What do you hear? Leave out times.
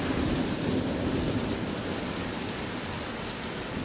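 Heavy rain pouring down steadily.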